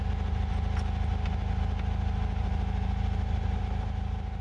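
MGB's four-cylinder B-series engine on twin SU carburettors idling steadily as it warms up, its mixture not yet set and judged a bit lean by the owner. The sound fades near the end.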